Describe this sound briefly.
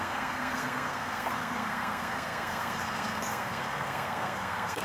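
Steady outdoor background hiss with faint, scattered bird chirps and a faint low hum that comes and goes.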